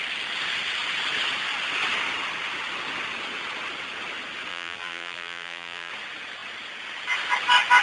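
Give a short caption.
Muddy flash-flood water running fast through a street, a steady rushing noise.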